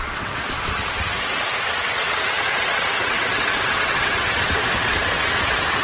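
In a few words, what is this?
frying pan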